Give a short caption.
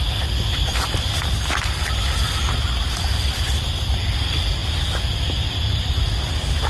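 Outdoor ambience: a steady high-pitched insect chorus over a low rumble, broken by scattered sharp clicks and snaps.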